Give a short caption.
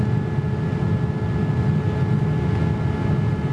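Steady in-flight cabin noise of a Boeing 787-8 heard from a window seat over the wing: a low rumble of its Rolls-Royce Trent 1000 engines and the airflow, with a few faint steady hums above it.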